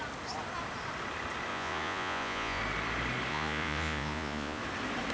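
Outdoor background of faint distant voices with a low rumble that swells and fades in the middle, like a vehicle going by, and a short burst of noise near the end.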